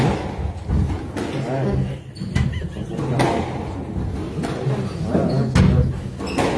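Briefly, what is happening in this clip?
Squash rally.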